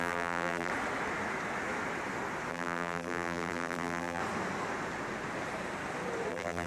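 City street ambience: steady traffic noise from cars on the road beside the sidewalk.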